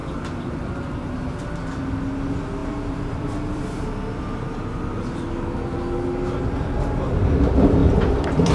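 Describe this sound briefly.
Electric commuter train running on the rails, with the traction motors' whine slowly rising in pitch as it gathers speed.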